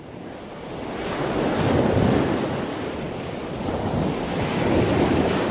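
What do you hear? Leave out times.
Heavy storm surf breaking and washing up the beach.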